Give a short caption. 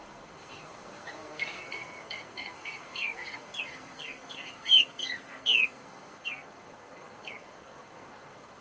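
Small birds chirping.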